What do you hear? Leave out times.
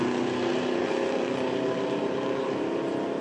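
Engines of two 4x4 drag racers running flat out down the strip, a steady drone that holds its pitch.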